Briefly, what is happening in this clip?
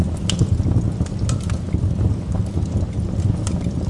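Wood fire crackling: irregular sharp pops and snaps from burning logs and embers over a low, steady rumble.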